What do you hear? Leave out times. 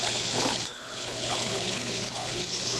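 Food sizzling in a pan on the stove, a steady frying hiss, with a utensil stirring and clicking against the pan now and then.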